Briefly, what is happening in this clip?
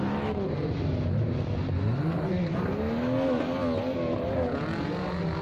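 Off-road jeep's engine revving hard under load on a steep dirt climb, its pitch rising and falling over and over.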